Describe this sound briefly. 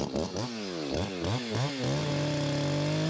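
Two-stroke Echo chainsaw revved up and down a few times.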